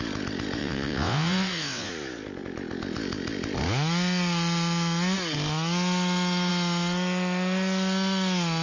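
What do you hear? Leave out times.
Petrol chainsaw cutting oak.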